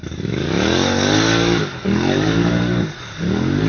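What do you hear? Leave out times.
ATV engine revving hard under load while stuck in a deep mud hole.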